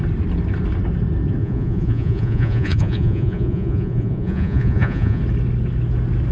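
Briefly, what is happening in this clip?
Water spraying and splashing inside a running dishwasher, heard through a waterproof camera sitting in the tub.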